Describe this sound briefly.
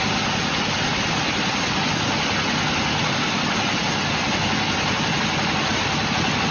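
Vertical band sawmill running steadily as its band blade saws a large log lengthwise, an even, unbroken noise.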